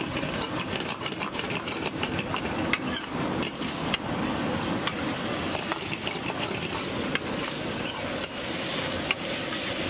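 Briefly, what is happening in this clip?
Steel ladle scraping and clanking against a steel wok as Manchurian balls are stirred and tossed in sauce, over a steady frying sizzle.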